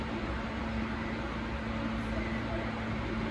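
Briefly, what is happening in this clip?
Steady ambient noise on an open-air metro station platform: a low rumble with a constant low hum running under it.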